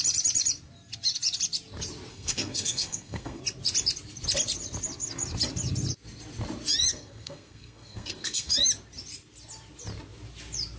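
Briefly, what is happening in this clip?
A caged sogon songbird singing.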